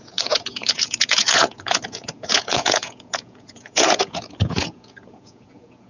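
A freshly opened pack of baseball trading cards being handled: the stiff cards and pack wrapper give short bursts of crackly rustling and clicking, stopping about four and a half seconds in.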